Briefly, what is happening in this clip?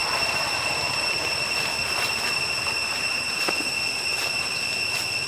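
Steady high-pitched drone of insects in the forest, holding two constant pitches without a break, with a few faint ticks scattered through it.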